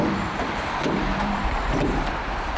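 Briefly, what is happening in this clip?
Scattered clicks and knocks as a driver climbs up into a Renault lorry's cab and handles the cab door, over a steady low hum.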